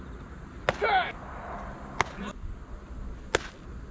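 Three sharp pops of a baseball smacking into a leather glove, about 1.3 s apart. A brief shout follows the first.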